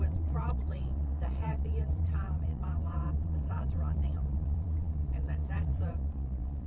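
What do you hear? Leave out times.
Steady low road and engine rumble heard inside a moving vehicle's cabin at highway speed, with a voice speaking in short stretches over it.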